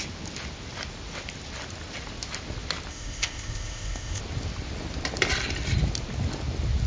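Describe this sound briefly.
Metal kitchen tongs stirring a pan of simmering onion sauce on a charcoal grill, clicking and scraping against the pan.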